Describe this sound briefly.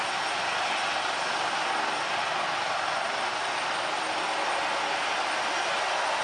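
Steady turbine whine and rush from a military helicopter idling on the ground with its main rotor turning, blended with the engines of a rear-engined business jet taxiing behind it.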